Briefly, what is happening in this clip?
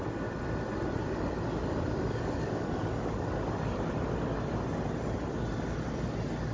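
Steady low rumble of background noise, even in level throughout.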